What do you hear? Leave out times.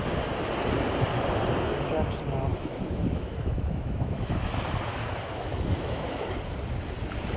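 Small surf breaking and washing up a sandy beach, swelling and fading with each wave, under heavy wind buffeting on the microphone.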